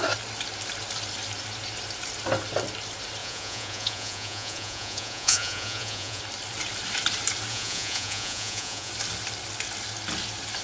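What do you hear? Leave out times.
Shrimp frying in hot vegetable oil in a nonstick pot.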